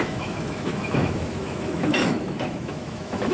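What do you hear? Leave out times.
Slow-moving freight cars, a caboose and gondolas, rolling past: a steady rumble of wheels on rail with irregular clicks and metallic clanks over the joints.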